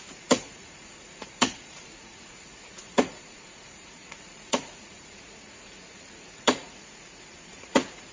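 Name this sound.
chopping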